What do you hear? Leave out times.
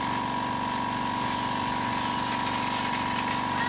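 Air compressor motor running steadily with a constant hum, feeding a spray gun whose air hisses as it sprays clear coat onto a bicycle frame.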